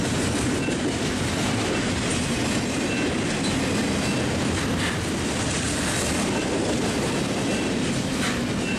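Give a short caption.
Double-stack intermodal freight train cars rolling past: a steady rumble of steel wheels on rail with intermittent clicks.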